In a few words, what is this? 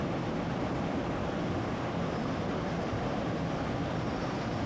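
rushing noise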